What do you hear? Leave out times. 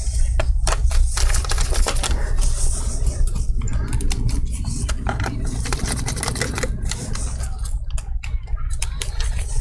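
Irregular small clicks, taps and scrapes of a precision screwdriver and gloved fingers driving tiny screws into a laptop battery's mounts inside the opened case, over a steady low hum.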